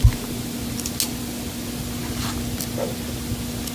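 A few faint clicks and taps of small metal tools and watch parts being handled, the sharpest about a second in, over a faint steady hum.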